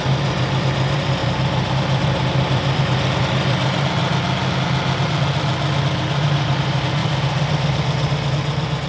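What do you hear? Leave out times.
Subaru WRX turbocharged flat-four engine idling steadily after reassembly.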